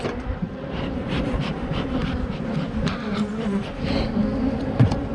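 Italian honey bees (Apis mellifera ligustica) buzzing around an open hive: a steady hum whose pitch wavers as bees fly close past. Scattered sharp ticks run through it, the loudest shortly before the end.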